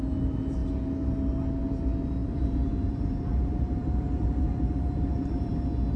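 Steady jet aircraft noise: a loud, even rush with a low hum and a thinner higher tone that slowly rises in pitch.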